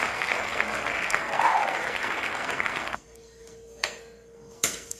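Crowd applause and cheering lasting about three seconds, which cuts off suddenly. After it come a steady hum and a few sharp clinks of a plate.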